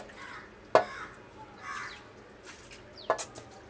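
Hard pieces of boiled sea-snail shell dropping onto a stainless steel plate: three sharp clicks with a brief ring, one right at the start, one about a second in and one near three and a half seconds.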